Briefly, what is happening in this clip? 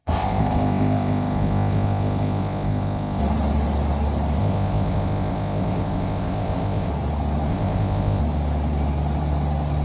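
Seaplane's propeller engine heard from inside the cabin while the plane taxis on the water: a loud, steady drone with a low hum.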